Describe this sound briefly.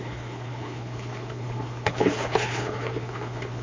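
Sunsun JP-032F internal aquarium filter pump running with a steady low hum.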